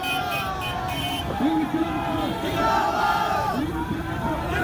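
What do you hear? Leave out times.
A street crowd of many voices shouting and calling out over one another.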